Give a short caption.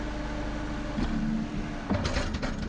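Diesel engine of a farm loader running, heard from inside its cab, with its note rising and holding several times as the hydraulics work the silage shear grab.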